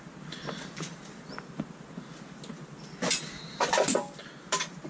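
Footsteps clicking and clinking on debris littering the floor of a derelict locomotive's interior, with a louder burst of clatter about three to four seconds in.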